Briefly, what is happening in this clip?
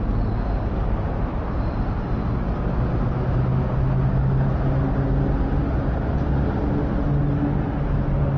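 Steady city traffic rumble of passing vehicles.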